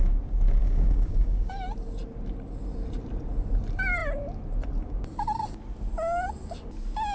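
An Italian greyhound whining and crying in a run of about six short, high whines, some falling in pitch and the longest near the end, over the low rumble of the car it is riding in.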